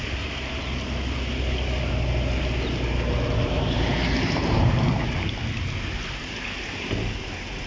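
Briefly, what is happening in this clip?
Heavy rain pouring onto a muddy dirt road and its puddles, a steady hiss, with wind rumbling on the phone's microphone.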